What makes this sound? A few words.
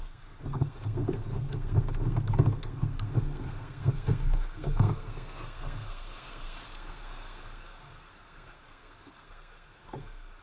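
kayak hull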